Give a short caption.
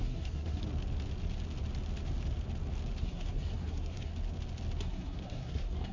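Steady road and engine rumble heard from inside a car driving on wet pavement, with the hiss of tyres on the wet road and rain striking the windshield.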